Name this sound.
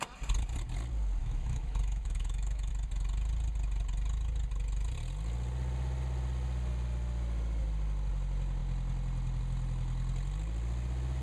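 car engine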